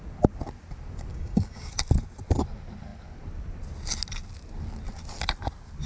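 Inspection camera scraping and knocking against the sooty brick inside a chimney flue: irregular clicks and crunchy scrapes, with a cluster of crackles about four seconds in, over a low steady rumble.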